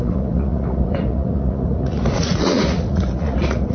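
Packaging being handled and unwrapped, quiet at first, then a short louder rustle about two and a half seconds in, followed by small scattered rustles and clicks.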